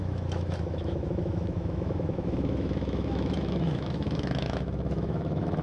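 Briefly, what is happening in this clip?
Suzuki motorcycle's engine running through a loud exhaust while riding, the revs rising and falling.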